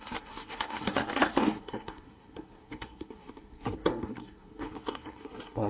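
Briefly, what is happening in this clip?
Plastic wrapping crinkling and tearing as a sealed box of trading cards and its wrapped packs are opened by hand, in irregular bursts with short pauses and a few sharp clicks.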